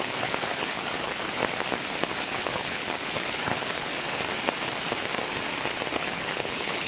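Steady rain falling, with many separate drops striking close by.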